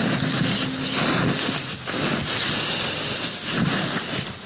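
Bed sheet rustling and swishing as gloved hands smooth and straighten it, with a few louder swipes.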